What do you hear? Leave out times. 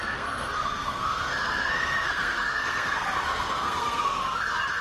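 Several emergency-vehicle sirens wailing at once, their rising-and-falling sweeps overlapping out of step, over a low rumble.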